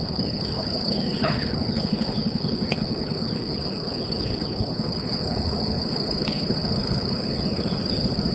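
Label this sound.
insects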